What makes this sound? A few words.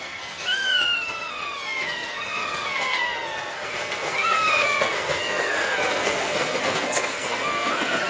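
train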